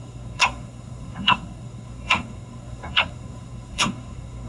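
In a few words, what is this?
ticking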